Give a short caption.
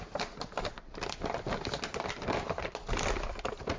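Plastic stand-up pouch of granulated erythritol crinkling and rustling as it is handled and a measuring cup is scooped into it.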